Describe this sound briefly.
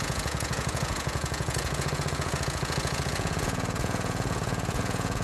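The two small gas engines of a twin-engine go-kart, just pull-started, running at a steady pulsing idle.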